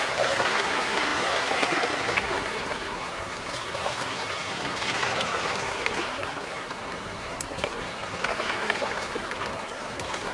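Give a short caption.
Waves and surf washing, with wind buffeting the microphone.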